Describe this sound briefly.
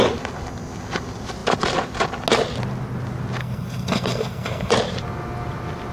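Softball smacking into leather fielding gloves and a catcher's mitt.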